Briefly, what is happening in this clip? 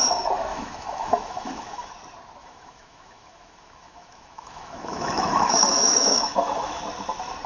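Scuba diver breathing through a regulator: two breaths with a rush of exhaled bubbles.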